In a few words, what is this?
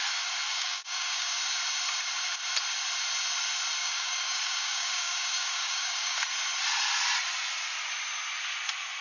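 pickup truck engine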